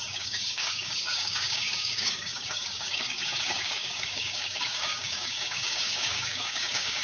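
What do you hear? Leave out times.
Peeled hard-boiled eggs frying in a little hot oil: a dense crackling sizzle that starts suddenly as they go into the pan and keeps going, with scattered sharper pops.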